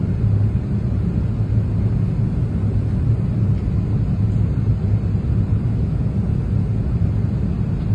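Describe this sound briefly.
Steady low rumble of an airliner's jet engines and rushing airflow, heard from inside the passenger cabin in flight.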